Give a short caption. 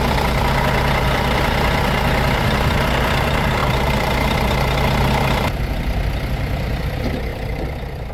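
Scania S500 truck's 13-litre straight-six diesel idling steadily.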